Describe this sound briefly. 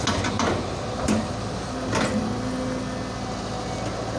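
Caterpillar 313D2 hydraulic excavator's diesel engine running steadily under work, with repeated knocks and clanks of the bucket digging soil and plant debris.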